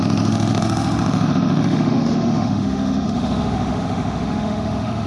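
A loud truck engine running with a fast, even exhaust pulse, easing slightly near the end.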